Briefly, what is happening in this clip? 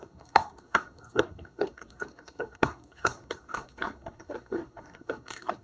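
Wet chalk coated in clay paste being bitten and chewed: soft crunching and wet mouth clicks in an irregular run.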